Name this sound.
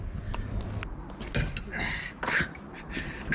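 lug wrench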